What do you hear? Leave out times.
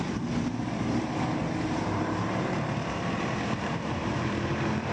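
A pack of factory stock race cars running together at race speed, their engines blending into a loud, steady drone of overlapping pitches that shift as the cars lap.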